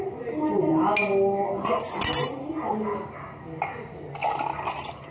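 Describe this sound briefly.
Metal spoon clinking against a drinking glass while a cocoa-and-milk drink is stirred and poured from one glass into another.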